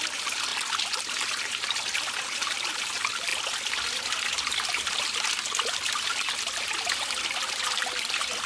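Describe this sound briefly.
Water rushing and trickling steadily as it swirls in a whirlpool funnel in a plastic basin.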